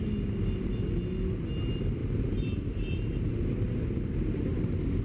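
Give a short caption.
A pack of motorcycles idling together in a steady low rumble, with engine notes rising and falling as riders blip their throttles.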